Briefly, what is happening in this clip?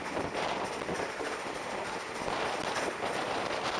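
Steam-hauled passenger train heard from a coach window while under way: a dense, steady rattle of rapid beats from the 4-8-2 steam locomotive and the wheels on the rails, with wind buffeting the microphone.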